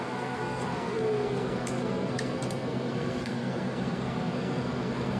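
Gas furnace with a variable-speed inducer, run from an inverter, humming steadily as its inducer and blower motors run, with a few light clicks in the middle.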